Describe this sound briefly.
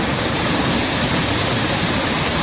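Fountain water jets spraying and splashing down into the pool: a steady, dense hiss of falling water.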